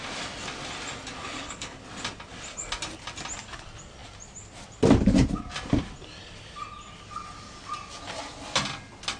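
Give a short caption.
Cardboard box and packing material rustling, scraping and knocking as a computer tower is pulled out of its box.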